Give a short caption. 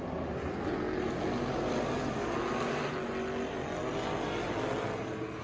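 Several monster trucks' supercharged V8 engines revving over and over, their pitch climbing and dropping with each blip of the throttle, over a steady engine din.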